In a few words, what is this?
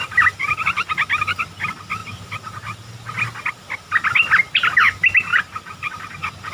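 bulbul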